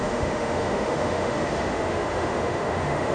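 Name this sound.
drill press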